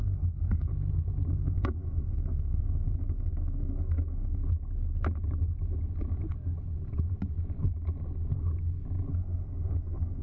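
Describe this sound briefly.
Small boat's motor running steadily at speed, a constant low hum, with the water rushing past the hull and a few sharp knocks as the hull meets the chop.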